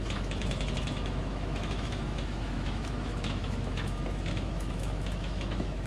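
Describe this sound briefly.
Thaco Forland truck's diesel engine pulling under load up a steep stony track at low speed, a steady low drone.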